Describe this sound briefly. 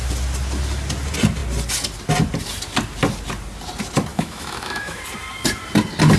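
Irregular hollow knocks and clunks as the black plastic window-regulator frame of a Nissan Murano Z51 front door is handled and worked loose against the door's inner metal.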